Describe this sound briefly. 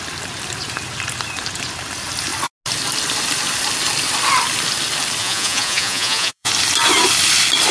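Food sizzling and frying in a steel wok while a metal spatula stirs it, scraping and clanking against the pan.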